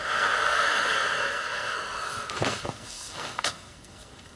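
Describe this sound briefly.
A woman taking slow, deep breaths, in through the nose and out through the mouth.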